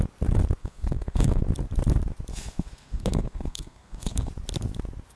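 Rummaging through paint supplies: an irregular run of clicks, knocks and rustles as small items are picked up, moved and set down.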